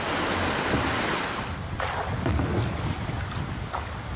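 Steady rush of water and wind noise as a truck ploughs through floodwater. From about two seconds in, a wooden paddle dipping and splashing beside a canoe, with sharp clicks and knocks against the hull.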